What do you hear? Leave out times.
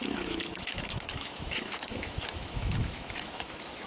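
Common warthogs grunting.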